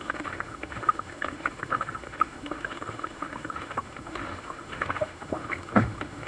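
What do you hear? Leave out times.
Paddle strokes in lake water: a paddle dipping and splashing, water dripping and trickling, with a few sharp knocks.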